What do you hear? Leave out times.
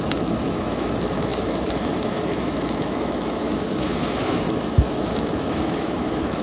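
A handheld gas blowtorch running with a steady hiss as it flame-sears abalone and turban-shell skewers on a griddle.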